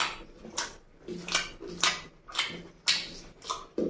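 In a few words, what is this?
chewing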